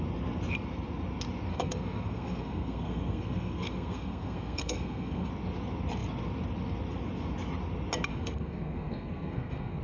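Adjustable wrench working loose the threaded fitting of a steam boiler's water-level sensor probe: a handful of light metal clicks and clinks over a steady low rumble.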